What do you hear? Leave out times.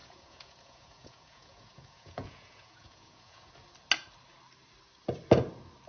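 Grated potato and egg mixture going into hot oil in a nonstick frying pan and sizzling, the sizzle strongest just after it goes in. A metal spoon clicks and scrapes against the pan a dozen or so times as the mixture is spread into patties.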